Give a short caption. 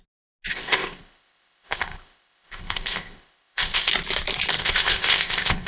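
Trading-card packs being torn open, their wrappers crinkling and tearing in several bouts with abrupt silent gaps between.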